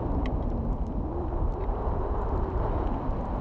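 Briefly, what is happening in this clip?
Airflow of a hang glider in flight buffeting the frame-mounted camera's microphone: a loud, dense low rumble of wind noise with a faint tone that slowly wavers up and down.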